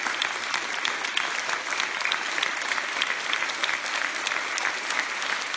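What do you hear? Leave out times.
A large church congregation applauding: dense, steady clapping from a big crowd that keeps going without a break.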